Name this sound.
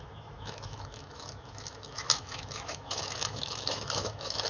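plastic bag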